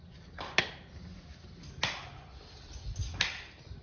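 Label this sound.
horseshoe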